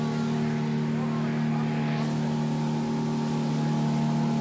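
Boat engine running at a steady cruising speed, a loud even drone, over a rush of wind and water as the boat moves.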